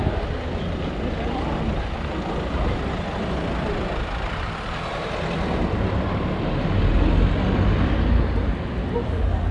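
Busy city street sound: a motor vehicle's engine rumbling amid traffic noise, louder about seven seconds in, with people's voices in the background.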